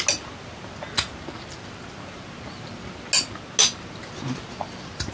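A few light, sharp clicks of tableware, a metal spoon and ceramic bowl knocking together while someone eats, with the two loudest clicks about half a second apart just past the middle.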